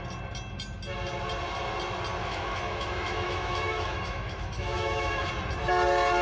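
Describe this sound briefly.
Freight train of hopper and gondola cars rolling past, a steady rumble with wheels clacking over the rail joints.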